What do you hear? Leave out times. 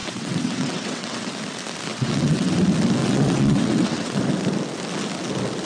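Heavy rain falling steadily through a thunderstorm, with thunder rolling in.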